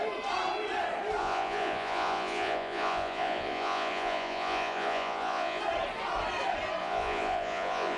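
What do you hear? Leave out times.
Crowd of fight spectators shouting and cheering, many voices overlapping in a steady din as the fighters grapple.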